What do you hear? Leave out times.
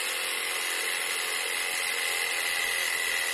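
Proman corded electric jigsaw cutting through a wooden board.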